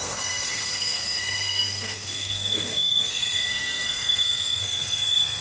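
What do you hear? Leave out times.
Intermodal freight cars rolling past close by: a steady rush of steel wheels on rail, with thin high-pitched wheel squeals that come and go over it.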